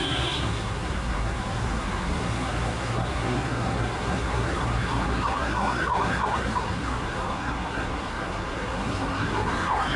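City street traffic: a steady rumble and hiss of vehicles, with an emergency-vehicle siren in fast rising-and-falling sweeps, about three a second, from about halfway through, dropping away briefly and coming back stronger near the end.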